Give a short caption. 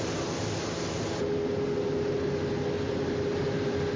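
Steady mechanical running noise with a low hum and a few steady tones, its character shifting abruptly several times.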